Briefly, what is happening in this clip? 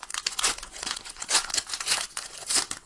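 Foil wrapper of a Pokémon card booster pack being torn open and crinkled.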